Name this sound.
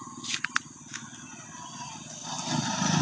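motorcycle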